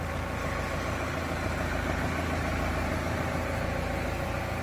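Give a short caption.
Kubota M5091 tractor's four-cylinder diesel engine idling steadily.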